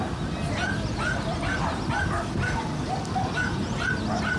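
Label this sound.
dog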